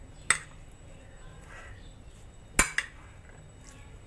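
Steel spoon clinking twice against a plate while stirring a chopped salad, once about half a second in and again just before three seconds in.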